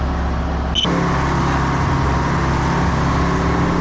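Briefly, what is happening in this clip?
Diesel engine of a DR class 771 railbus heard from inside the railcar while it runs under way, with its note shifting in steps several times.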